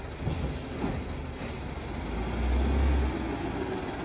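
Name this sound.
garbage truck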